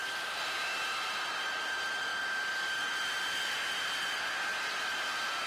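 Boeing B-52H Stratofortress taxiing past, its eight Pratt & Whitney TF33 turbofan engines running: a loud, steady rush with a high whine.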